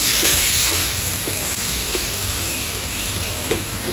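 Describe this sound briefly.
Mutton liver sizzling on a large flat tawa griddle.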